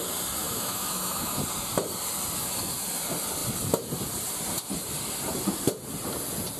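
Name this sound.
steam locomotive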